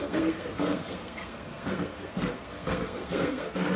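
An orange being zested on a handheld flat grater: repeated short rasping strokes of the peel across the metal blade.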